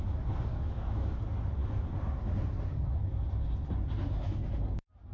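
Moving train's steady low running rumble, with rattling noise above it. It cuts off suddenly about five seconds in.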